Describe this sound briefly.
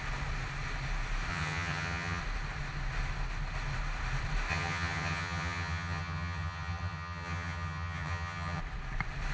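Yamaha FZ6 motorcycle cruising steadily at highway speed.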